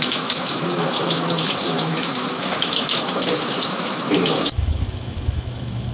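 Kitchen faucet running, its stream splashing into the sink. It cuts off abruptly about four seconds in, leaving only a faint low hum.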